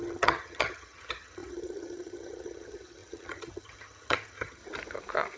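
Cardboard booster box and foil booster packs being handled by hand: a few sharp taps and clicks with light rustling, over a faint low steady drone.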